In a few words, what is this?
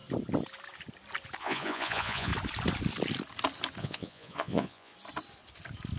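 fish splashing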